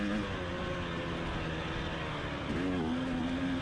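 Off-road racing machine's engine running under throttle over rough noise. Its pitch holds early on, breaks up, then climbs again and holds about three seconds in.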